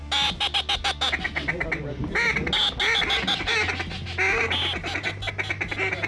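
Hand-blown duck call sounding in rapid runs of short, quacking notes, several runs in a row, calling to a flock of teal in flight.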